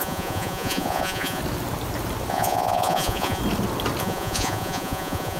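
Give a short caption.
Raccoons chirping.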